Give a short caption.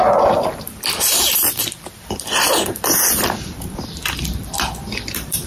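Close-up eating sounds: black bean noodles slurped up in several long sucks, with wet chewing and smacking in between.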